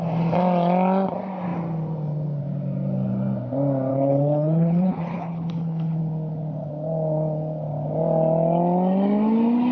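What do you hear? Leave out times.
A car's engine driven hard through an autocross cone course, its pitch climbing and dropping over and over as the driver accelerates, lifts and brakes between the cones.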